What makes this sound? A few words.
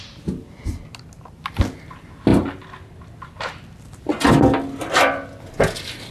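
power driver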